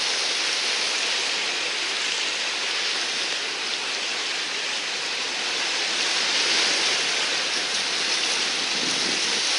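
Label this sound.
ambient noise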